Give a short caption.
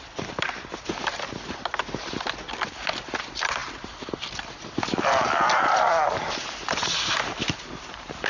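Wooden sticks knocking together at irregular intervals in a mock sword fight, with footsteps in snow.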